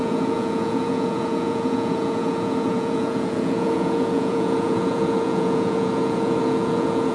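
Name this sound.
machine engine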